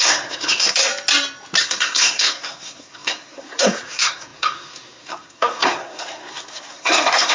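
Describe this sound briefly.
Metal hand tools, a pry bar and a screwdriver, clinking and scraping against the parking-brake shoes and their return springs on a Jeep Grand Cherokee's rear drum-in-hat brake. Irregular metallic clinks and scrapes come in clusters with short pauses.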